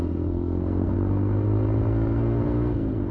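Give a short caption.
Motorcycle engine accelerating hard through the gears.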